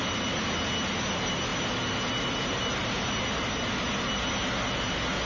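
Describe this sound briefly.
Engine room machinery on a container ship running at full din: a loud, constant hum of engines and pumps, with a few steady high whines above it.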